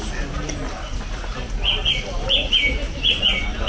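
A small bird chirping: a run of short, downward-sliding chirps, often in pairs, starting about two seconds in, over the background murmur of a busy indoor shop.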